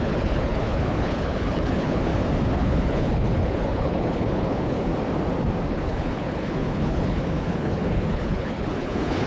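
Ocean surf breaking and washing up on a sandy beach, with wind on the microphone: a steady rushing noise.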